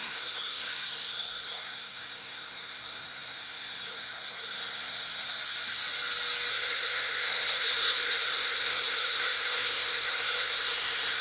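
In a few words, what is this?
RC helicopter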